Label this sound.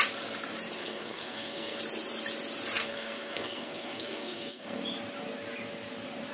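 running water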